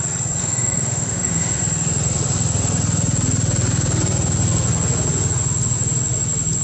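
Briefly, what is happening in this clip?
Steady, high-pitched drone of insects, one constant tone.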